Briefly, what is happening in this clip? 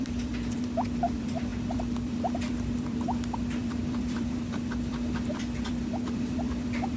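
Guinea pig nibbling at wooden chew sticks: faint, irregular little clicks of teeth on wood, with short soft rising squeaks now and then, over a steady low hum.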